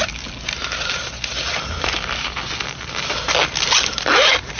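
The zipper of a small fabric pencil pouch being worked: a few seconds of faint handling, then two short zip strokes about three and a half seconds in.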